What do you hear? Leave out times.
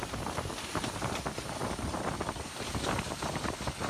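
Diesel locomotive running along the line, its engine and wheels heard from the cab side window, with heavy wind noise buffeting the microphone.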